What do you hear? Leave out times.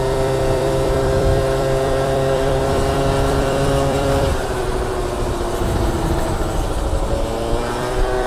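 Gilera Stalker 50 cc two-stroke twist-and-go scooter engine heard from the rider's seat.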